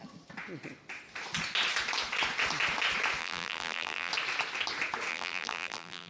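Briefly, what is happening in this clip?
Audience applauding.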